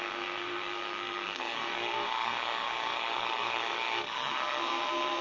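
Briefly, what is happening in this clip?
Oster A6 electric dog clipper motor and blade running with a steady buzzing hum.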